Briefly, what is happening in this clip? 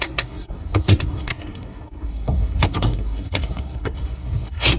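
Stiff electrical wire being handled and bent into a steel junction box: irregular scraping, rustling and clicks of the wires against the metal box, with a few louder scrapes.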